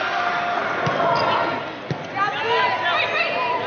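Indoor volleyball rally: a few sharp slaps of the ball being served and played over a steady arena crowd hubbub. Shouting voices rise about halfway through.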